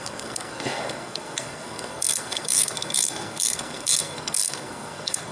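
Socket ratchet clicking through about half a dozen short strokes, about two a second, tightening a bolt.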